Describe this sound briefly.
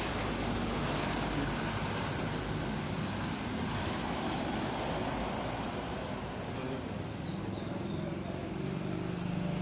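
Road traffic: trucks passing close by one after another, engines and tyres making a loud, continuous noise that swells as each one goes past.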